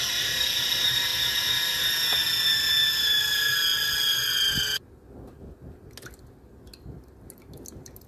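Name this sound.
juicer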